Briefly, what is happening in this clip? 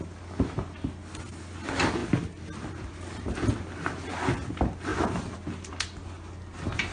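Gloved hands working a tubeless fat bike tyre's bead loose around the rim: irregular rubbing and rustling with scattered light knocks.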